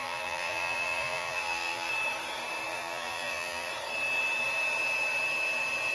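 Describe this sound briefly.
Small handheld hair dryer running continuously with a steady high whine over its airflow noise, used to blow wet acrylic paint across a canvas; the level rises and falls slightly as it is moved.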